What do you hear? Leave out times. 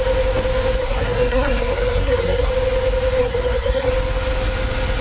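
Machinery running: a steady, unchanging whine over a strong low rumble.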